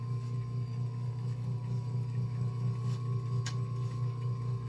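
Wood lathe running at speed with a heavy, freshly cut Sissoo (Indian rosewood) bowl blank spinning on it, giving a steady low hum. The blank runs in pretty good balance.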